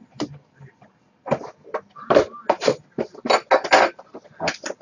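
Sealed cardboard hockey card box being handled on a wooden table: a quick run of knocks, taps and scrapes starting about a second in.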